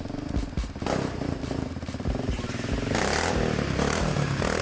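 Yamaha Raptor 700 quad bike's single-cylinder engine revving on the throttle as the rider lifts the front wheels into a wheelie. It gets louder about three seconds in as the quad comes close.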